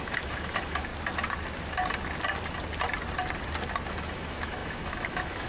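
Light rain falling on a tiled roof: irregular, scattered drips and taps of raindrops over a steady low rumble.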